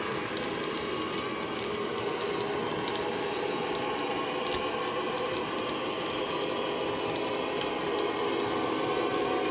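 Model train running: the Roco BR 232's ESU LokSound decoder plays a steady diesel engine sound through an EM1 speaker. Over it, model wagon wheels click irregularly over the rail joints.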